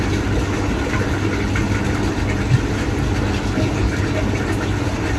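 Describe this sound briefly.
A steady low mechanical hum with a faint wash of water noise.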